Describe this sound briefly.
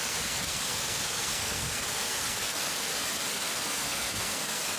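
Ellinjaa Falls, a waterfall pouring down a rock face into a plunge pool, with a steady rush of falling water.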